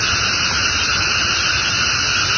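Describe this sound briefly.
Steady, even hiss with no separate sounds in it, the same level throughout.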